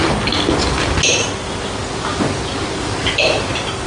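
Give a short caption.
Table eating sounds: forks and knives clinking and scraping on ceramic plates in scattered light clicks.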